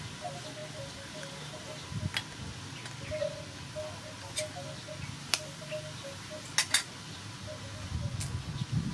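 Eggs tapped against the rim of a stainless steel mixing bowl to crack them: a handful of sharp clicks, the loudest two in quick succession about six and a half seconds in.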